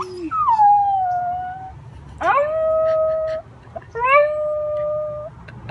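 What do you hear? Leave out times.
Dachshund howling.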